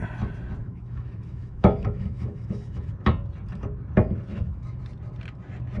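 A brake caliper scraping and rubbing against the new pads and caliper bracket as it is worked by hand down over them, with a few sharp metal clicks as it seats.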